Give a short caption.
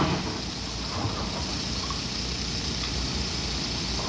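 Hyundai 215 excavator's diesel engine running steadily, with short bursts of knocking and clanking several times.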